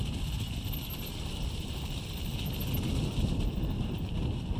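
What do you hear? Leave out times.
Mountain bike rolling down a rocky dirt trail: wind buffeting the onboard camera microphone over the rumble and rattle of the tyres and bike, with occasional sharp clicks.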